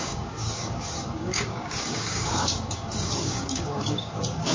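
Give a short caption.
Electric spray paint gun in use.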